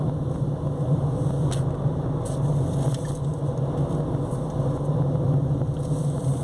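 A car driving, heard from inside the cabin: a steady low engine hum over even road noise.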